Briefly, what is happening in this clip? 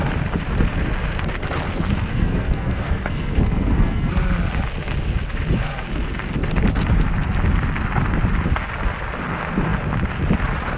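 Hardtail mountain bike rolling over a gravelly dirt trail: a steady rumble and crunch of tyres on loose gravel, mixed with wind on the microphone.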